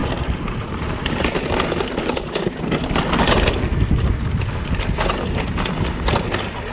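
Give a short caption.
Mountain bike riding fast down a dirt trail: tyres rumbling over the ground, the bike rattling over bumps, and wind buffeting the microphone.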